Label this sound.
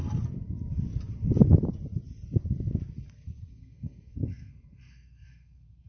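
wind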